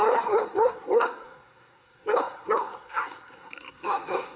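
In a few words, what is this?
dog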